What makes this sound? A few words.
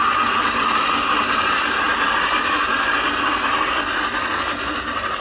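model train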